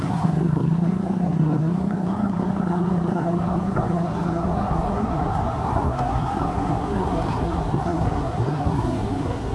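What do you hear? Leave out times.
Road traffic heard from a bicycle riding among it.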